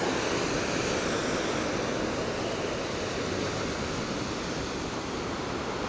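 Heavy Atlantic surf breaking on rocks and a black-sand shore below a sea cliff, heard from above as a steady rushing wash.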